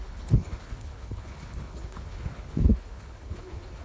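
A foal's hooves thudding softly on turf as it walks, over a low rumble of wind on the microphone. Two louder low thumps come about half a second in and just before three seconds.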